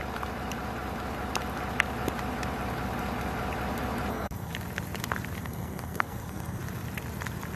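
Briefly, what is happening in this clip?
Freezing rain falling on ice-glazed brush and grass: a steady patter dotted with many small sharp ticks of drops striking iced twigs.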